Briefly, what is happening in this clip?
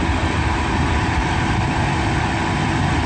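Genesis GV80 SUV with its 3.5-litre twin-turbo V6 idling steadily as it creeps forward driverless under remote smart parking assist, with a steady low rumble.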